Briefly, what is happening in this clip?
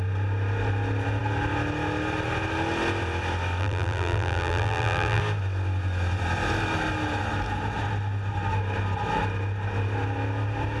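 Street Stock race car's engine heard from inside the cockpit at race pace, its pitch climbing as it accelerates down each straight and dropping as the driver lifts for the turns, several times over, with a steady rush of wind and road noise underneath.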